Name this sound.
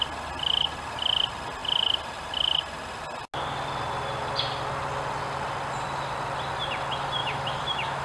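animal call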